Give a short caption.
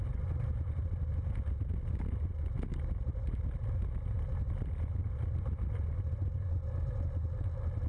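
Wind rumble on a handlebar-mounted camera's microphone with the road bike's tyre and frame noise, loud and steady throughout.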